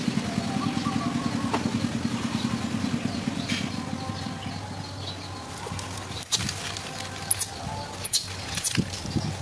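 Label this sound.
palm fronds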